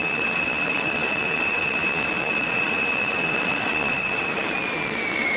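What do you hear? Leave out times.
Fouga Magister's twin Turbomeca Marboré turbojets shutting down.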